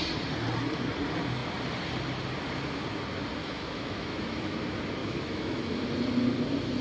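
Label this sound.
traffic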